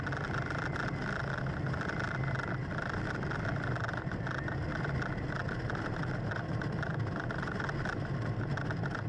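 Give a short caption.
A car driving at road speed: a steady engine drone under tyre and wind noise, with wind buffeting the outside microphone.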